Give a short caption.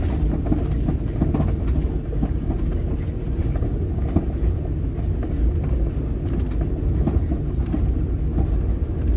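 Car driving along a road: a steady low rumble of engine and tyres, with scattered light ticks and knocks through it.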